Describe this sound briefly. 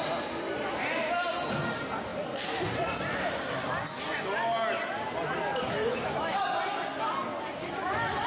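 Basketball game sound in a gym: a basketball dribbled on a hardwood floor and sneakers squeaking, under steady overlapping voices of players and spectators calling out, echoing in the large hall.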